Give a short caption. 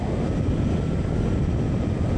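Steady, loud wind rush buffeting an action camera's microphone while skiing fast down a groomed slope. A faint whine rises and falls now and then.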